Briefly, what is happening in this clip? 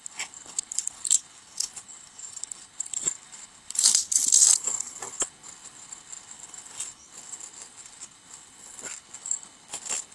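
Steady high-pitched drone of insects, with a few sharp knocks and cracks as bamboo is handled.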